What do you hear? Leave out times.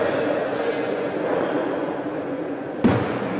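A few isolated sharp knocks of a table tennis ball on table and paddle, over a steady hum and murmuring voices in a large hall.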